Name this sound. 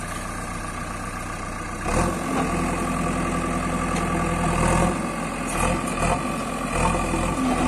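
backhoe loader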